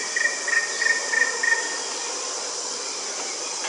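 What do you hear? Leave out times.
Steady high drone of insects in the forest.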